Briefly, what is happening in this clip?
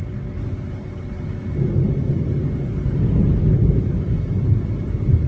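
Thunder rolling low in a long rumble.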